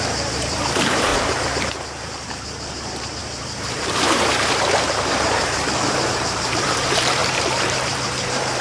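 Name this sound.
sea waves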